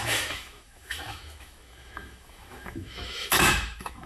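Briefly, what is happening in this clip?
Land Rover Defender roof cross bar foot being slid and handled along the roof rail.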